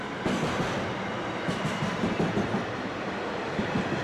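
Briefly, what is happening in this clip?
Loaded container wagons of a freight train rolling past, their steel wheels clattering over the rail joints, with a couple of short high wheel squeals.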